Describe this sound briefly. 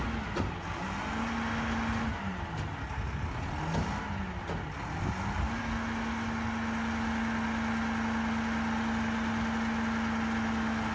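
Garbage truck's diesel engine running.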